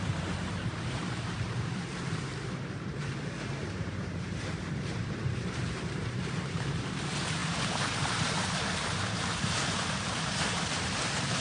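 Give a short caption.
Motorboat underway: a steady low engine drone under the rush of churning wake water, with wind buffeting the microphone.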